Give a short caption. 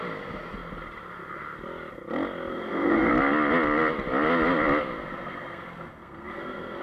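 2014 Honda CRF250's single-cylinder four-stroke engine, heard from on board, revving up and dropping back over and over as the rider accelerates, shifts and rolls off. A few sharp knocks come from the bike over the rough dirt track.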